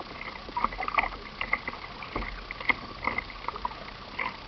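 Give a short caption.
Small waves lapping and splashing against a plastic kayak hull.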